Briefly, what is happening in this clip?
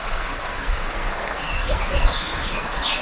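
Steady rushing of river water.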